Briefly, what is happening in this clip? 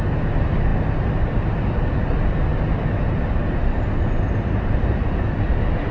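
Volvo FH truck cruising steadily at about 65 km/h, heard from inside the cab: an even low drone of engine and road noise.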